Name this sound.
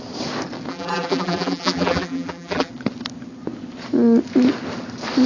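plastic toys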